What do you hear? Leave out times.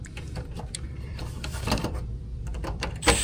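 Scattered small clicks and knocks of wires and metal parts being handled during contactor rewiring, over a steady low rumble.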